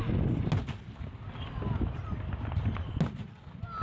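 Aerial fireworks shells bursting: two sharp bangs, one about a second in and another a little past three seconds.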